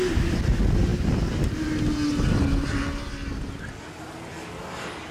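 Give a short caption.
Open-wheel race car's engine accelerating hard through an autocross course.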